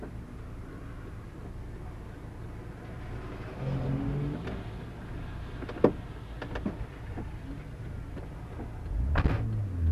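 Mazda MX-5's four-cylinder engine heard from inside the cabin, running at low revs with a short rise in revs about four seconds in and again near the end. A few sharp knocks sound through the car, the loudest about six seconds in and another about nine and a half seconds in.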